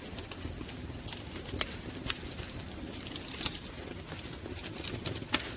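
Wood fire crackling: irregular sharp snaps and pops over a low, steady rumble of flames, with louder pops about two seconds in and near the end.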